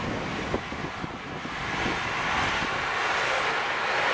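Steam locomotive approaching slowly, with low, irregular chuffs in the first second or so and a hiss of steam from its open cylinder drain cocks growing louder toward the end.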